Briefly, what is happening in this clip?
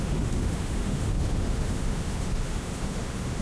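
Steady rain falling, with thunder.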